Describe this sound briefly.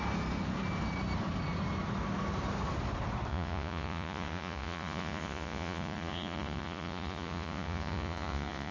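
Road traffic.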